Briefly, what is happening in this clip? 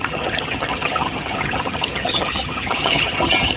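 Mustard gravy for hilsa curry bubbling at the boil in a pan, a steady hiss and patter, with a few sharp clicks.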